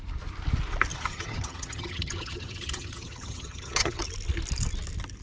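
Water lapping and trickling against the hull of a small open boat, with wind rumbling on the microphone.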